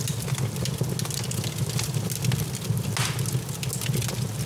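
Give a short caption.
Wood fire crackling in a fireplace, with irregular sharp pops over a steady low rumble.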